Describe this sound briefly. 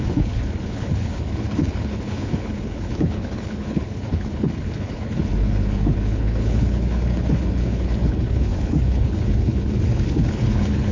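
Car driving in the rain.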